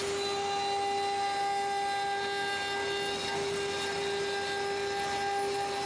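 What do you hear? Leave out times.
Mini CNC router's 2.2 kW water-cooled spindle running with a steady whine as its bit engraves a wooden cylinder turning on the rotary axis, with the noise of the cut into the wood.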